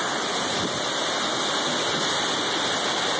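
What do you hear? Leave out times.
Bow-echo thunderstorm winds, over 75 mph, with wind-driven rain, heard as a loud, steady rushing noise that swells and eases, as gusts buffet a phone's microphone.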